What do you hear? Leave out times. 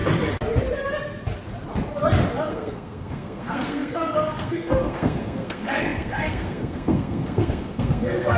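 Men calling out and shouting to each other during a game of human table football, with a few sharp thuds among the voices.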